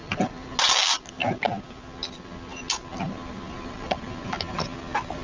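Small metal hair-clipper parts being handled and cleaned: scattered light clicks and taps, with a brief loud swish about half a second in.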